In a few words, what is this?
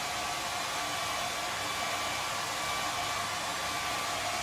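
hair dryer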